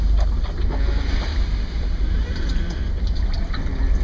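A steady low rumble, with faint scattered clicks and rustles that come a little more often in the second half, as a person shifts about under a boat's canvas cover.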